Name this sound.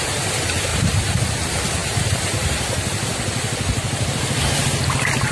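ambience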